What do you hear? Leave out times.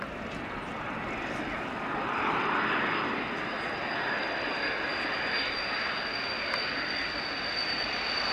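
Transall C-160's twin turboprop engines running with a high turbine whine as the transport comes in to land.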